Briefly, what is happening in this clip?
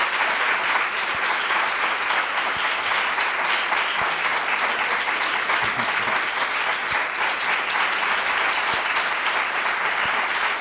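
Audience applauding steadily, a dense continuous clapping from many hands, following the close of a lecture.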